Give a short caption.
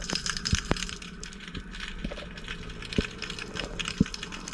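Underwater ambience picked up through a camera's waterproof housing: a steady hum and hiss with constant crackling clicks and a few louder knocks.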